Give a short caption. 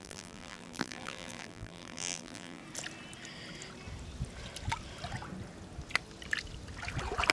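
Shallow water sloshing and splashing around a person wading among rocks, with scattered small clicks and a few short splashes.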